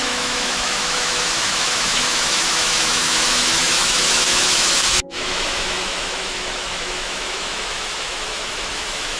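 Steady rushing of Northrup Falls, thin streams of water plunging about 60 feet over a rock ledge into the pool below. The sound cuts out for a split second a little past halfway, then carries on slightly quieter.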